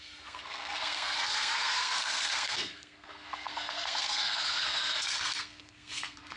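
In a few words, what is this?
RC car motor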